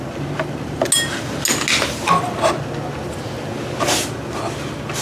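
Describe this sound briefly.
Metal clinks and knocks from hand work on a sewing machine's electric motor and its pulley.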